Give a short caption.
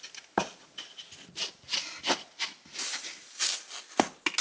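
Kinetic sand being squeezed, crumbled and pressed into a hard plastic mold by hand: an irregular run of soft crunching and scraping, with sharp little clicks and taps of fingers and sand against the plastic.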